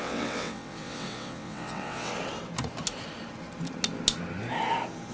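Handling of a metal tape measure against a cardboard box: low rustling with a few sharp clicks a little past the middle.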